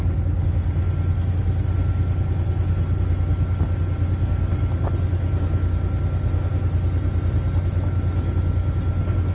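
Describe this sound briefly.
Steady drone of an EMD G12 diesel-electric locomotive's 12-cylinder, two-stroke EMD 567 engine, heard from inside the cab while the train is moving along the line.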